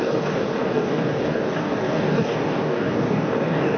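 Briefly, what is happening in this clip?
Engine of an open safari vehicle running steadily as it drives along a dirt bush track, with a constant hum under rumbling road and wind noise.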